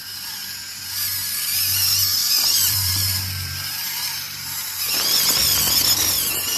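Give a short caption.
A 3D-printed 1/16-scale RC tractor's small electric motor and gearbox running with a thin, wavering whine.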